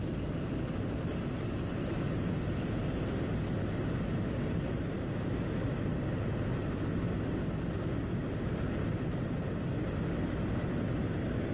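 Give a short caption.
Tour helicopter in flight heard from inside the cabin: a loud, steady engine and rotor noise with faint steady high whining tones above it.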